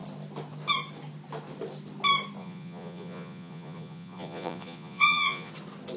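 Squeaky ball toy squeaking three times, short high squeaks a second or so apart and then after a longer gap, as the chihuahua bites down on it. A steady low hum runs under it.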